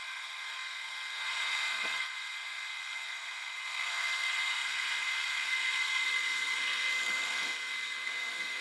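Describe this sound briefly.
Electric heat gun running.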